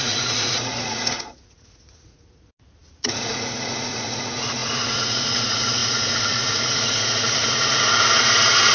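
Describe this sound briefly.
Horizontal bandsaw running in the vertical position, its blade cutting through square steel tubing fed by hand, over the steady hum of its electric motor.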